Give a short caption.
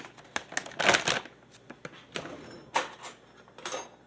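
A plastic pouch crinkling and rustling in short bursts as it is handled and opened.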